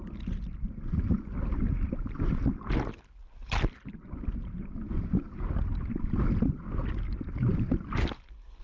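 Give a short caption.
Pool water churned by a swimmer, heard through a camera moving in and out of the water: a constant low rumble of sloshing and bubbling with many sharp splashes and knocks, broken by a few short quieter gaps.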